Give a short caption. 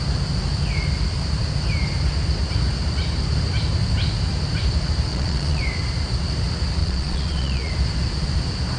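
Steady high-pitched insect drone, with a low rumble underneath.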